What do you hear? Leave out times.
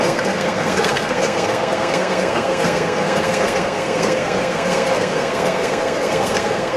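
Kubota MZ755 tractor's diesel engine running steadily while driving on the road, heard inside the cab, with a constant drone and a stream of small rattling clicks from the cab.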